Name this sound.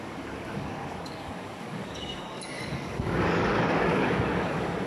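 crowd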